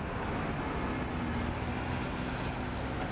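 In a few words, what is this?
road traffic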